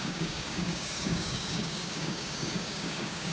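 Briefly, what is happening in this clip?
Steam locomotives 35 1097 and 01 0508 double-heading a train out of the station, their exhaust chuffing in a steady run of beats over a broad rumble.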